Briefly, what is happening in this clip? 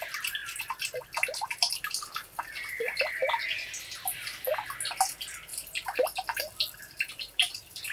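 Small bamboo waterwheel trickling water into a shallow pond, with many small drips and splashes in quick, irregular succession.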